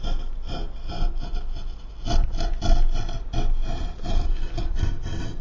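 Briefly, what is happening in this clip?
Hand tools scraping and rasping a wooden hatchet handle in repeated strokes.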